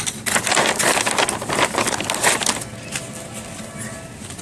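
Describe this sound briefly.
Packaging being handled.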